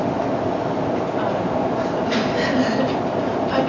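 Room tone: a steady, even hum fills the pause, with a brief faint voice sound about two and a half seconds in.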